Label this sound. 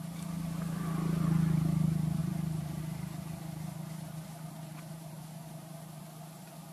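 motor vehicle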